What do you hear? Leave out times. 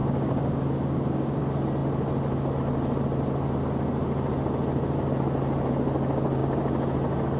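Robinson R44 helicopter's rotor and six-cylinder Lycoming piston engine running steadily, heard inside the cabin, as the helicopter slows and descends to land on a helipad.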